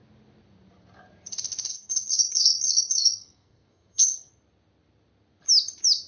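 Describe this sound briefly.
Female kolibri wulung, a sunbird, singing in a cage.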